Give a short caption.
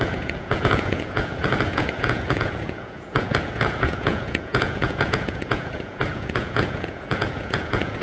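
Fireworks display.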